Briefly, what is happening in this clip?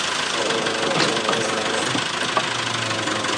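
Caterpillar backhoe's diesel engine running steadily, its note dipping and rising again and again as the hoe arm works.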